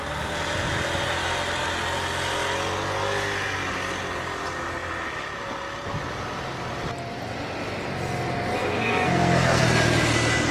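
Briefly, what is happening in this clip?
Road traffic passing over the level crossing: cars going by.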